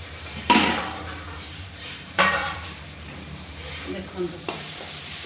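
Marinated chicken sizzling in onion-tomato masala in a metal kadai while a metal spatula stirs it. The spatula scrapes against the pan three times: about half a second in, again near the middle, and once more lightly near the end.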